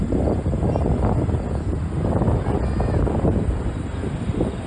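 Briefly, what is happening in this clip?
Boeing 747 freighter's jet engines during landing.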